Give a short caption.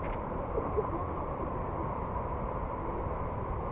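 Waterfall in full monsoon flow: a steady, loud rush of falling water.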